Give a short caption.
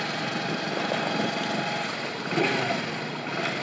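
Motorcycle running on a ride through city streets, with road and traffic noise.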